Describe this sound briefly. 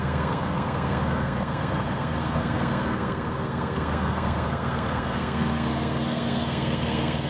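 Cessna 180's six-cylinder Continental O-470 engine and propeller running at cruise power, a loud, steady drone heard inside the cabin, mixed with airflow noise.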